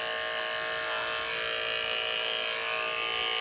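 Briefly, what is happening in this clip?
Andis 2-speed electric pet clipper with a number 10 blade running steadily with a constant hum as it shaves the fur out from between a dog's paw pads.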